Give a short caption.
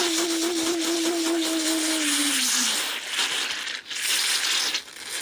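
Cola fizzing and bubbling inside a large plastic bottle that is filled with foam, with a mouth sealed over its neck: a steady hiss with crackle.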